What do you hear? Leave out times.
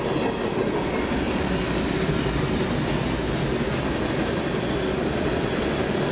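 Freight cars of a passing manifest freight train, boxcars and covered hoppers, rolling by close at hand. Their steel wheels run on the rails with a steady, loud noise that does not let up.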